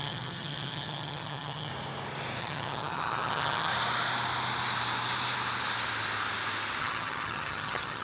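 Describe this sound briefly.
Engine noise of a passing vehicle.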